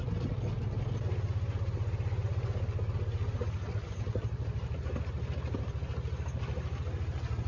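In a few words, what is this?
utility vehicle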